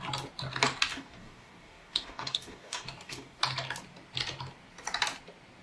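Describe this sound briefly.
Fast touch-typing on a Logitech MK850 wireless keyboard: loud key clicks in quick runs of several strokes, one run per word, with short gaps between them.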